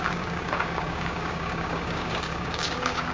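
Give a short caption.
Pickup truck engine running as it slowly tows a flatbed trailer across gravel, with the tires crunching and scattered sharp cracks and knocks from the trailer and its wooden crate.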